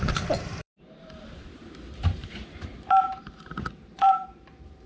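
Wall-mounted home security alarm keypad beeping as its buttons are pressed: four short two-tone beeps, the last two close together.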